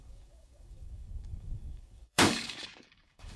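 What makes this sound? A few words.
rifle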